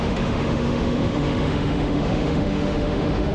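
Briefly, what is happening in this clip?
Motorcycle engine running at cruising speed on the move, with a loud rush of wind over the microphone; the engine note drifts gently up and down in pitch as the throttle changes.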